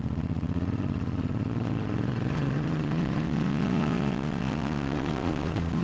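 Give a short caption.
2008 Suzuki V-Strom 650's V-twin engine running through a Delkevic aftermarket exhaust while being ridden along a dirt track. The engine note rises and falls repeatedly as the throttle is worked.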